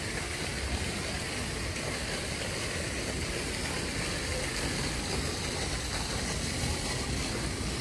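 Steady background noise with a low rumble and a hiss, and no distinct events.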